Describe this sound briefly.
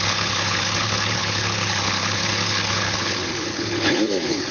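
Horex VR6 motorcycle's 1200 cc VR6 engine idling steadily.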